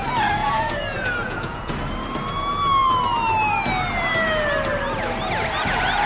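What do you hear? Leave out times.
Police car sirens, several at once.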